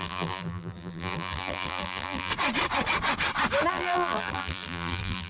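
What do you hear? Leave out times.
Wood being sawn by hand.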